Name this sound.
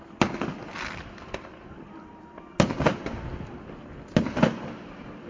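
fireworks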